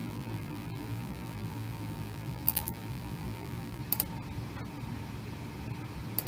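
Three faint computer mouse clicks, each a quick press-and-release, a second or two apart, over near-silent room tone.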